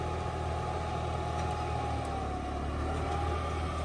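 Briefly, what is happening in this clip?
John Deere tractor's diesel engine running steadily under load as it pulls a Gaspardo planter sowing maize.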